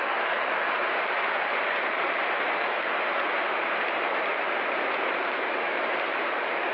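O scale model trains rolling on the far tracks of a layout, a steady rushing hiss that eases off slightly toward the end as the passenger train moves away.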